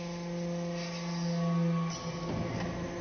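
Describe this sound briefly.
Hydraulic power unit of a vertical metal-chip briquetting press running with a steady hum.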